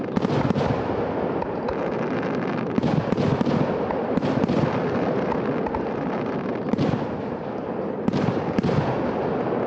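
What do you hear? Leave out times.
Aerial fireworks display: shells bursting with frequent sharp bangs, one after another, over a continuous noisy wash.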